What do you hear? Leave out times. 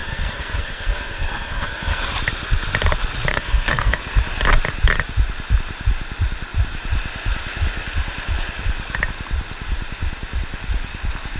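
Mountain creek running and gurgling over rocks, a steady rushing sound.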